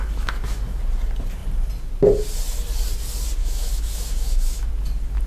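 Whiteboard eraser wiping across a whiteboard: a soft knock about two seconds in, then a steady rubbing hiss for about two and a half seconds.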